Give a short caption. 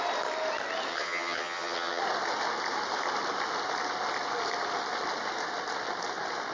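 A large banquet crowd applauding a man who has been asked up.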